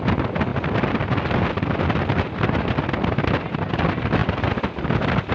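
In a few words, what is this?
bus horn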